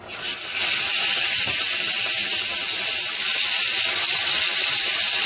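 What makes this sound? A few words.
frying meat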